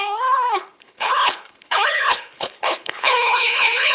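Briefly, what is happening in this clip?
A pet white fox vocalising in play.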